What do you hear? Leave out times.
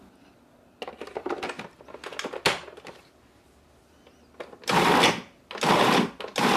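Cuisinart food processor pureeing chunks of apple, onion, ginger and garlic: two short pulses.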